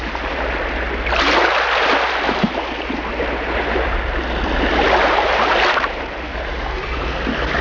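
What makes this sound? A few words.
wind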